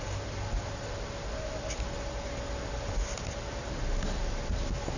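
A handful of sparse, sharp computer mouse clicks, about five spread over the few seconds, over a faint steady hum.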